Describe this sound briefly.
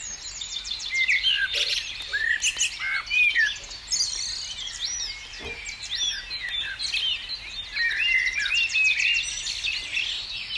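A chorus of many birds singing at once: overlapping chirps, trills and whistled notes running throughout.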